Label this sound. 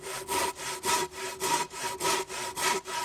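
hand saw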